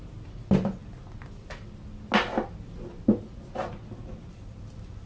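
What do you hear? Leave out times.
Hardwood strips knocking against each other and the workbench as they are handled during a glue-up.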